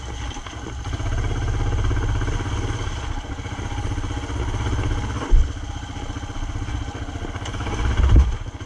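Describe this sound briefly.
ATV engine running steadily under way on a dirt trail, over a low rumble.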